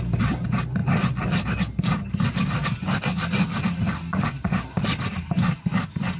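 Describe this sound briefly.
Stone pestle grinding and crushing ingredients in a rough stone mortar (an Indonesian ulekan and cobek).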